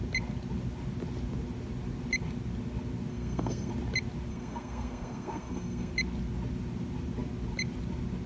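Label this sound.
power meter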